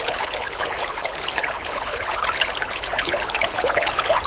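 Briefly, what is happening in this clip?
Running water trickling steadily, full of small splashes and burbles, with no change throughout.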